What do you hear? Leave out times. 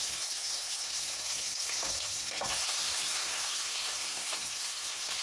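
Pieces of masala-coated rohu fish frying in hot oil in an aluminium kadai.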